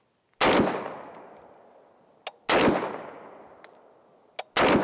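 Three shots from an AR-15 with a 10.5-inch 450 Bushmaster upper, about two seconds apart, each followed by a long echo that dies away.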